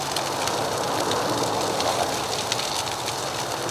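Food frying in a Jiffy Pop foil popcorn pan on a portable camp stove: a steady sizzle with scattered crackles.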